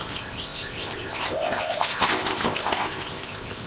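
Light water splashing as a dog paddles in a lake, with a few sharp splashes about halfway through, while birds chirp in the background.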